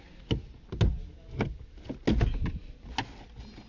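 Hard plastic clicking and knocking as a Toyota RAV4's dashboard head unit is prised up out of its mount with a flat-blade screwdriver: about half a dozen sharp clicks and knocks, the loudest a little over two seconds in.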